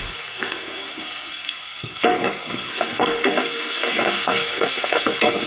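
Sliced onions sizzling in oil in a non-stick kadai, with turmeric and salt just added for sautéing. About two seconds in, a spatula starts stirring, with repeated scraping and knocking against the pan over the sizzle.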